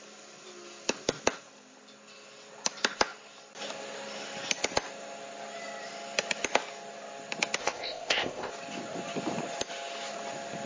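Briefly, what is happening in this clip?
Wooden mallet striking a steel chisel to chop mortises into a wooden board: sharp knocks in quick runs of several blows, with short pauses between the runs, over a faint steady hum.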